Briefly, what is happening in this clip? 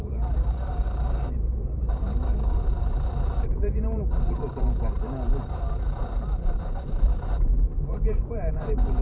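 Steady low rumble of a car's cabin as it drives along a rough, potholed dirt road, with indistinct voices talking over it.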